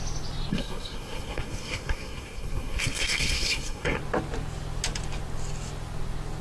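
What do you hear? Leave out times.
Pine boards being shifted and laid down on a wooden deck.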